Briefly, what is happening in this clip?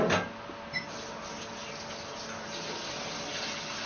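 A kitchen tap is turned on and runs water into a sink, an even rushing hiss, with a few knocks and clatters at the sink.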